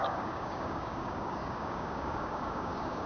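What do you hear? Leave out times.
A dog barking.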